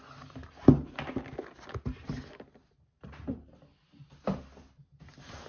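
Cardboard reel box being picked up and handled on a table: a sharp knock about half a second in, then scattered taps, scrapes and rustles.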